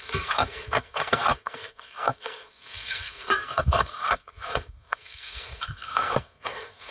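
Steel spade chopping and scraping into soil, about ten sharp, irregular strikes of the blade.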